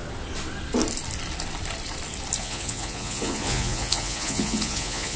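Hot ghee sizzling faintly and crackling in a paniyaram pan as banana-semolina dough balls are set into the cavities one at a time, with a soft tap as each goes in. The sizzle starts about a second in.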